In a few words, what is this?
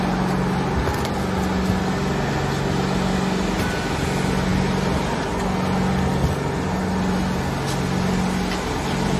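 packing machine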